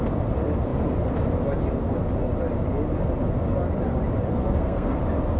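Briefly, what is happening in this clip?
Steady engine and road noise inside a coach bus's cab while it cruises at highway speed, a constant low rumble with no breaks.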